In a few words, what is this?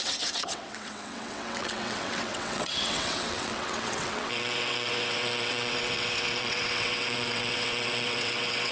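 TIG welder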